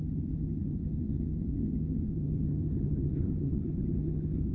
Elafonisi beach, Crete, fence drone
contact microphones on a fence at the beach. grand drone:)